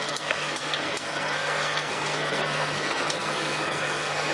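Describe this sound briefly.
Automatic inline screw-capping machine running: a steady mechanical whirr from its motors and conveyor, with scattered light clicks as plastic bottles and caps pass through.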